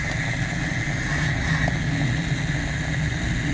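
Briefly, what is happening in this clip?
24 V BLDC motor with a 42 mm 1:49 planetary gearbox starting up and running with a steady whine and gear hum.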